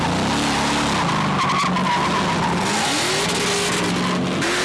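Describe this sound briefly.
A car engine revving and accelerating.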